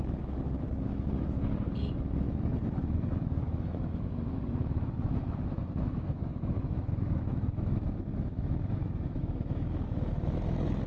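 Motorcycle riding slowly in traffic: a steady low engine rumble mixed with wind noise on a phone microphone. A short high beep sounds about one and a half seconds in.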